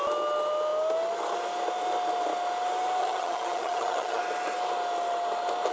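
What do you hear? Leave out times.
Moving vehicle heard from inside the cab.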